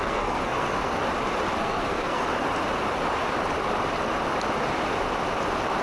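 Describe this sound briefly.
Steady rush of river current running over a rocky riverbed.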